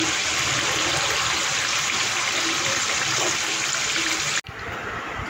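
Gujiya pastries deep-frying in hot oil in a kadai: a steady faint sizzle that cuts off suddenly about four and a half seconds in, leaving quieter room sound.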